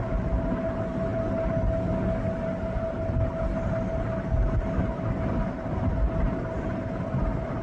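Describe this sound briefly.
Old-style domestic sewing machine stitching a seam.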